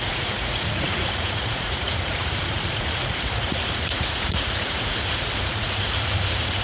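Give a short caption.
Shallow stream running over stones, a steady babbling rush.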